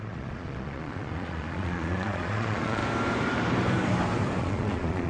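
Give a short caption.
A BMW sedan pulling out of a driveway and driving past at low speed.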